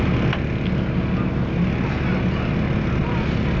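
Steady low background rumble, with one sharp click about half a second in.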